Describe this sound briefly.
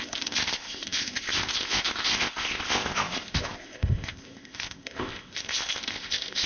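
Foil wrappers of Donruss baseball card packs crinkling and tearing as they are ripped open by hand, in a dense run of irregular crackles.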